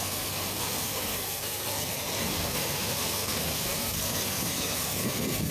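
Steady hiss of a fire hose's water spray jetting from the nozzle onto a burning debris pile, with steam coming off the fire.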